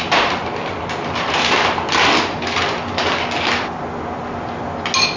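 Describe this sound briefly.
Dry cereal rustled and poured from its box and plastic liner bag into a bowl.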